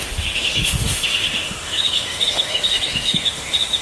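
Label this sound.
birds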